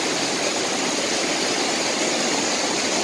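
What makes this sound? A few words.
stream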